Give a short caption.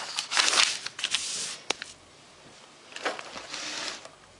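Large paper plan sheets rustling and crinkling as they are lifted out of a cardboard box and unfolded.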